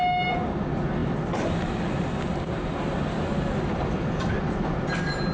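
A brief pitched toot at the very start, then the steady low rumble of a Hanshin 5550 series electric train car running slowly on the rails, heard from the driving cab, with a few faint clicks.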